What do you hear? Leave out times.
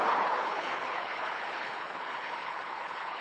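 Régiolis regional train running past at a distance.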